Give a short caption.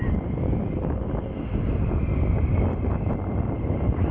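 McDonnell Douglas F-15 fighter jets taking off on full afterburner: a loud, deep, ragged jet rumble from the twin engines.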